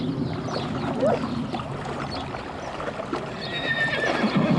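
Horse wading through a shallow river, water splashing around its legs. About three and a half seconds in, a horse whinnies, a held high call that ends in a low, pulsing part, the loudest sound here.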